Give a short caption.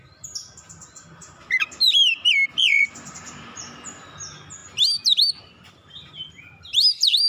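Oriental magpie-robin singing in full voice.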